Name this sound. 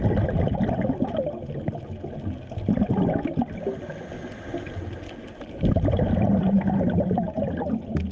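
scuba bubbles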